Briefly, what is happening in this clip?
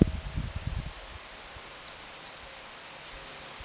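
Suppressed 10mm Glock 40 shots.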